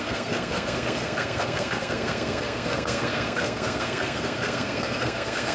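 Broad-nib Franklin-Christoph Model 46 fountain pen writing on grid paper: faint, irregular scratching of the nib with small ticks as the strokes are made.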